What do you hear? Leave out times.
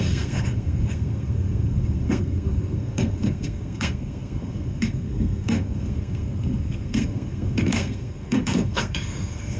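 Irregular small clicks and taps of fingers handling a small metal hook and a wooden-framed board.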